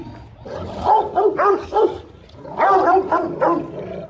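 Rottweiler barking in two bouts of several loud barks, the first about a second in and the second about three seconds in.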